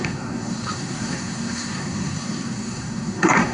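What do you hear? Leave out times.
Sharp clinks of a mixing bowl knocking against a frying pan as beaten egg is poured in.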